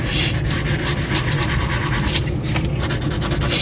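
Pencil lightly shading on paper: a faint, steady scratching made of many short strokes.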